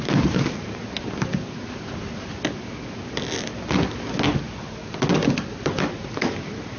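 Irregular light taps, scuffs and thumps of a cat pouncing and scrambling, its paws and claws on a tile floor and then on a fabric couch, with a short rustle about three seconds in.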